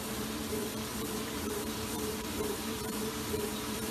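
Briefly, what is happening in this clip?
Rottler H80 CNC cylinder hone running, stroking its honing head through a cylinder bore under a torque plate while honing oil streams over the tool: a steady machine hum with a hiss.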